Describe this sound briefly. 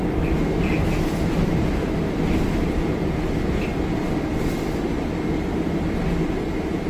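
Inside a 2004 Scania L94UB / Wright Solar single-deck bus under way: steady diesel engine hum and road noise.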